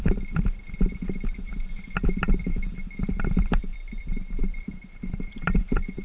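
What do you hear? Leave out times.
Mountain bike jolting over a rough dirt singletrack.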